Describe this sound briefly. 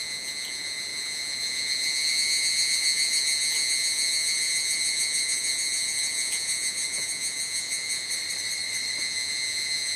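Insects trilling in a continuous high-pitched drone that swells louder a few times and fades back.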